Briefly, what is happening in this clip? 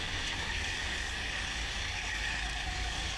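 Onboard sound of a rental go-kart lapping an indoor track: the kart's motor pitch climbs along each straight and drops back into the corners, over a steady low rumble.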